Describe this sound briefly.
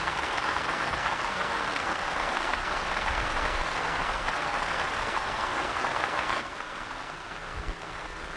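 Heavy rain pelting a tent, a dense steady hiss.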